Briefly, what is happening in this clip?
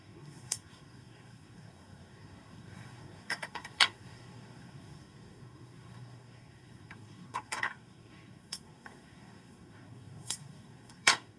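Scattered sharp clicks and taps, some in quick clusters of two or three, from scissors, a kitchen knife and a roll of double-sided tape being handled on a tabletop while the tape is cut and stuck on.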